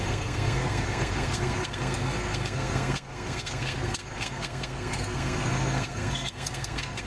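Steady electrical hum with fan noise from the AHP TIG welder standing by between welds, with no arc struck. The hum drops out briefly two or three times.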